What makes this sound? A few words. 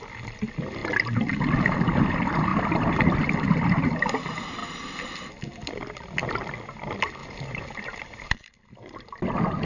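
scuba regulator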